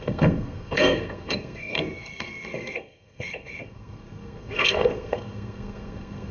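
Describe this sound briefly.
Sharp metal clanks and knocks.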